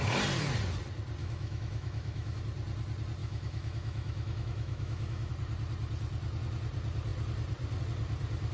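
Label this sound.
motorcycle engine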